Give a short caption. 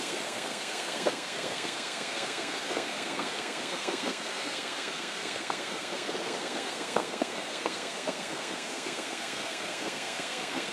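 Steady surf washing on the beach, with a mixed flock of sea birds (black skimmers, royal terns and gulls) giving faint short calls.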